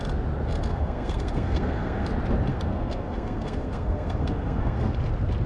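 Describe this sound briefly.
Steady low rumble of city street traffic and tyres on pavement heard from a moving bicycle.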